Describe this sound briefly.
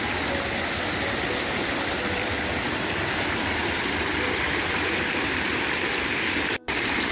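Water of an ornamental park fountain splashing steadily: jets and streams pouring from the tiers and falling into the basin.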